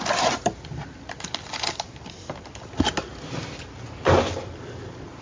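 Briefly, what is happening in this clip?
Cardboard blaster box and a stack of foil trading-card packs being handled.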